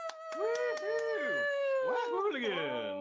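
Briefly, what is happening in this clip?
Two or more voices vocalising at once into microphones in long, held and wavering notes, like howling.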